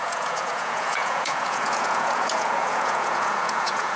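A few sharp clicks of a press snap and the plastic-and-nylon bayonet scabbard being handled: two a little over a second in, a fainter one later, as the snap is popped loose and the flap pulled back off the sharpening stone. A steady hiss lies under them.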